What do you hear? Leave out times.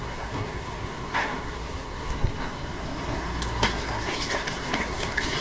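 Kitchen food-prep sounds: liquid being handled.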